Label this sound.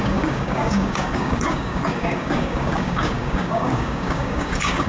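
chewing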